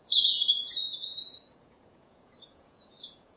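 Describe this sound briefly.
Birds chirping and twittering in short high phrases.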